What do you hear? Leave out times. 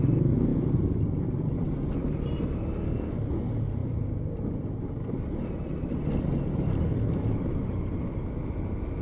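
A vehicle's engine running on the move, its pitch rising and falling as the speed changes, with wind noise on the microphone.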